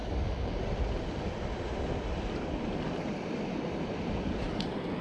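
Steady rushing of fast river water below a waterfall.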